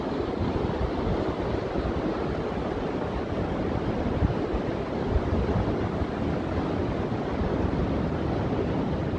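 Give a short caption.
Steady rush of a mountain river churning through a rocky gorge below.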